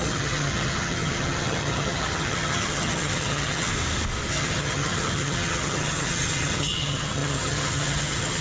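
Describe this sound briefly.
Urban road traffic heard from a bicycle: cars and motorcycles running nearby over a steady, heavy low rumble.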